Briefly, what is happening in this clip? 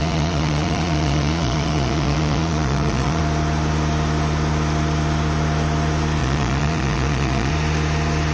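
Diesel engine of a 2.2 cubic-metre self-loading concrete mixer running at a steady speed, driving the turning drum as it discharges concrete down its chute. The engine's pitch stays even, with no revving.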